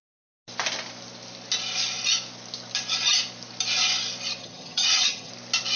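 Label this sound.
frying pan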